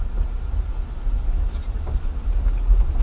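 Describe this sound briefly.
Low, steady in-cabin rumble of a 2010 Toyota Camry driving slowly on a wet street, heard through the dashcam's microphone, with a few faint ticks now and then.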